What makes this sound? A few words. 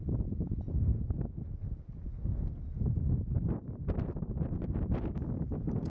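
wind, gunshot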